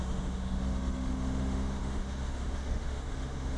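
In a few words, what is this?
motorcycle engine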